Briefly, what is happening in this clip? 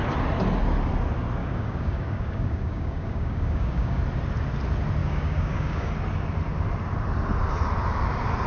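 Road traffic noise with a heavy low rumble, probably with wind on the microphone.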